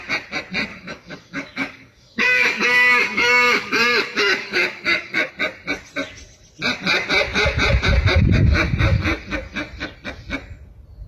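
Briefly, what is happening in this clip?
A duck call blown by mouth in a competition calling routine: runs of rapid quacks, each run starting loud and tapering off, broken by short pauses.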